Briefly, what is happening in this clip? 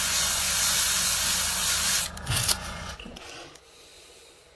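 Iwata Eclipse airbrush spraying paint.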